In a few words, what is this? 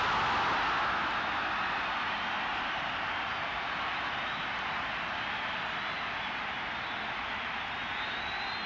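crowd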